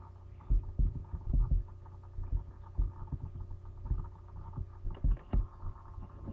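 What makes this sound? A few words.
mouse clicks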